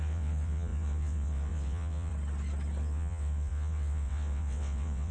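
Utility vehicle engine running steadily with a low drone while driving slowly along a grass trail.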